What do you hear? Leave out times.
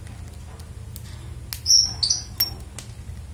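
Peach-faced lovebird eating seeds, with scattered small clicks of beak on seed husks and glass bowl.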